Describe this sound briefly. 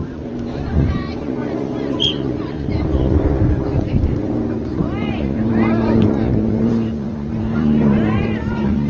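Youth soccer players and sideline spectators calling and shouting at a distance, over a steady motor drone.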